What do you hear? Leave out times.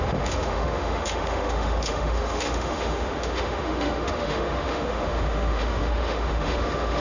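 Close-up chewing and biting of braised pork hock eaten by hand: wet mouth smacks and small clicks scattered all through, over a steady low hum.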